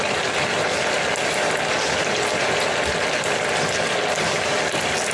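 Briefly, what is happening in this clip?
Thinly sliced beef sautéing in margarine in a frying pan, under a heap of freshly added onion and spring onion, sizzling and bubbling with a steady crackling hiss.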